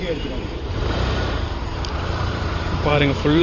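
A motor vehicle passing: a low rumble with a swell of road noise, and a man's voice starting near the end.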